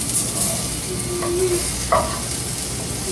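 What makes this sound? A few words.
frying pancake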